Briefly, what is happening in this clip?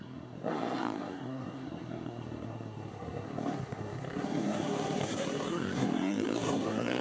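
Exhaust of a 2020 Husqvarna FE 450's single-cylinder four-stroke engine, fitted with an Akrapovic exhaust, accelerating hard over and over. The pitch climbs, drops back and climbs again in steps, as at gear changes, with brief lulls where the throttle is closed.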